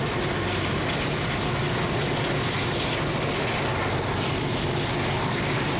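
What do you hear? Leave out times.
Small camera drone's propellers whirring steadily and loudly, with no break across the change of view.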